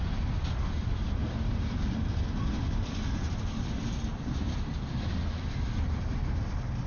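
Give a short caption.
Freight cars of a mixed manifest train rolling past: a steady, continuous rumble of steel wheels on rail.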